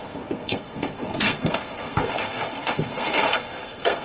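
Scattered light clicks and knocks of a plastic plug-in keyboard power adapter being picked up and handled, the sharpest click about one and a half seconds in.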